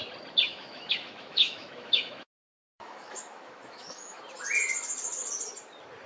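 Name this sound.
songbird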